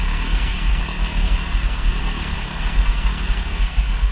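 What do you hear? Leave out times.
450-class single-cylinder four-stroke enduro bike engine running under way on a dirt trail, with the throttle rising and falling.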